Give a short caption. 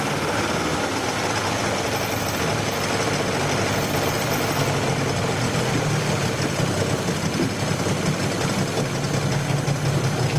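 Suzuki DT-25 twin-cylinder two-stroke outboard running steadily.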